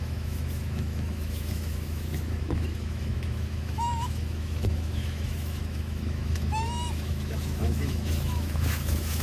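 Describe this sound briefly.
Steady low motor-like hum.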